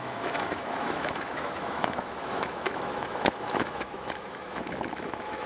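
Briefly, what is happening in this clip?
City traffic noise and wind heard from a camera mounted on a moving bicycle, with many sharp clicks and rattles from the bike and camera mount over the pavement.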